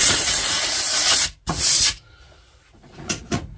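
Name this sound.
spray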